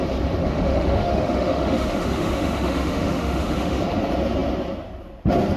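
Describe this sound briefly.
A passing train.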